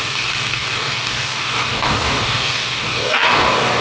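Yellowfin tuna steaks and greens sizzling in frying pans on the stove, with a steady low hum underneath. A brief louder hiss comes about three seconds in.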